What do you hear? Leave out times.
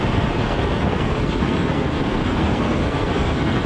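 Four-stroke engine of a Sodikart SR4 rental kart running hard at full throttle while the kart accelerates, with wind buffeting the onboard microphone.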